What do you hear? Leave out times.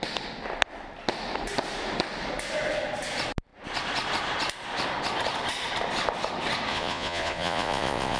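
Airsoft guns firing on full auto: a dense rattle of rapid shots that keeps going with short lulls.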